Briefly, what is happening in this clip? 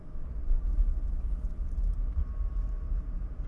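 Hands rubbing and squeezing the foam windscreen of a studio microphone, heard as a low, uneven rumbling close on the microphone.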